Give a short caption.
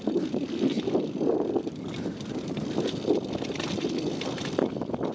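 Downhill mountain bike rolling fast down a dirt trail: tyres crunching over dirt and stones, with the bike rattling and knocking over the rough ground.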